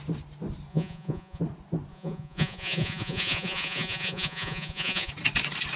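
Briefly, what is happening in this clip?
Metal parts of a stripped-down Beretta semi-automatic shotgun clicking and clattering as they are handled and worked on at a bench.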